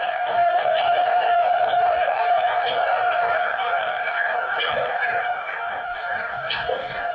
Polder / Shitty Listener - Polder & Shitty Listener
Track Recorded first in RosiÃ¨res aux Salines in France, replayed again in Berlin, in Jason's olympus recorder area, late after the amazing Feuerrote Blume projection.
Berlin, Germany